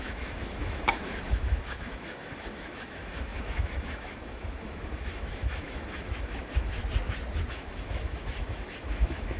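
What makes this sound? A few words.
hand auger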